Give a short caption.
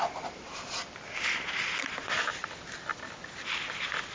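A cardboard box being opened by hand.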